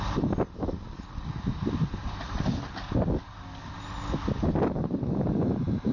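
A Volvo timber lorry's diesel engine running to drive its truck-mounted Loglift crane while the grapple lifts a bundle of logs. Gusts of wind buffet the microphone throughout.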